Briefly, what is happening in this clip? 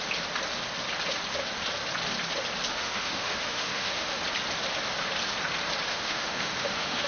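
Steady rain falling on a wet paved street, an even hiss flecked with the patter of single drops splashing.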